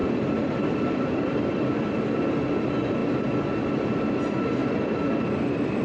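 Alstom R160A subway train running on the rails: a steady, dense rumble and rail noise with two faint steady whines above it, the lower whine fading out near the end.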